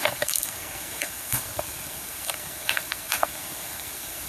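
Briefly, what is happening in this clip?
Clear plastic protective sleeve around a Blu-ray steelbook crinkling as it is handled.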